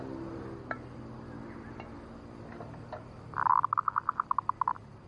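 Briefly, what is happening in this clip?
Zebra dove (perkutut) calls.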